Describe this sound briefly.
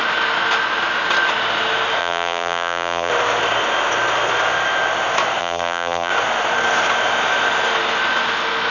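LS compact tractor's diesel engine running steadily as its front-loader grapple works a scrap pile, with a steady high whine over the engine.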